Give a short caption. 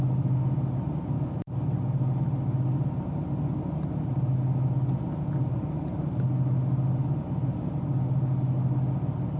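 Car driving at highway speed, heard from inside the cabin: a steady low engine hum and road noise.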